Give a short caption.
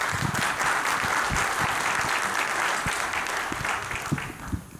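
Audience applauding lightly.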